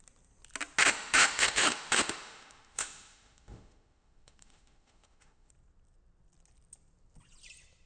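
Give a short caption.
Packing tape pulled off the roll in a handheld tape dispenser.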